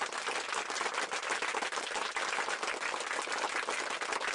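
A crowd applauding: dense, steady clapping.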